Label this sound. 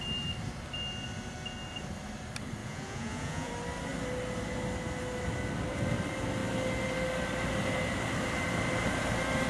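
telehandler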